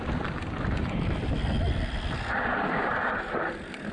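Yeti SB165 mountain bike rolling fast down a loose dirt trail: tyres crunching over dirt, the bike rattling and wind buffeting the helmet camera's microphone in a steady rumble. About two seconds in there is a short scraping hiss lasting under a second.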